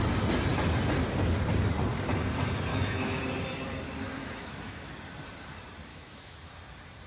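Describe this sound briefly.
Norfolk Southern double-stack intermodal freight train's well cars rolling past close by, a continuous rumble of wheels on rail.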